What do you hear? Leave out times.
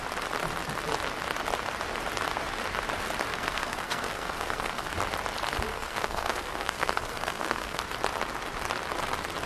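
Steady rain falling.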